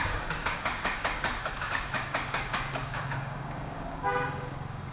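Motorcycle's electric starter cranking the engine over without it catching yet: a steady low drone with rapid, even clicking. The bike is slow to start from having been left sitting. A short pitched tone sounds about four seconds in.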